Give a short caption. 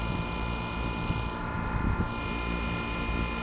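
Engine running steadily at a constant speed, with a low rumble and a steady high whine over it.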